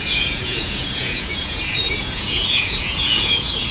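Small birds chirping and twittering, many short high calls overlapping, over a faint low steady background rumble.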